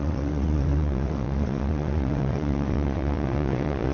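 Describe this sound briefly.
Ariens IKON zero-turn riding mower's engine running steadily as it drives across the lawn, a low even drone.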